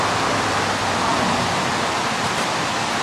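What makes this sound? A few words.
stream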